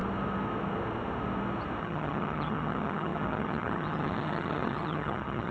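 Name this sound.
background noise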